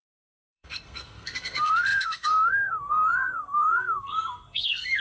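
Caged black-throated laughingthrush singing: starting about a second in, a quick rattle of repeated notes, then a run of clear whistled notes that rise and fall, about two a second, broken by a few higher, harsher calls.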